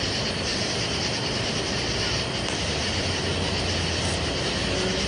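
Steady chorus of night insects chirping, with a single faint click about two and a half seconds in.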